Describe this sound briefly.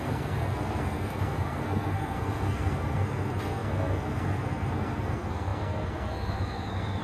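Diesel express railcars running at the platform, a steady engine rumble as the uncoupled front set draws away from the rear set.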